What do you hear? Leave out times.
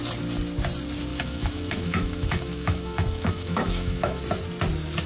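Ramen fried rice sizzling in a nonstick wok while a spatula stirs it, with frequent sharp scrapes and taps of the spatula on the pan.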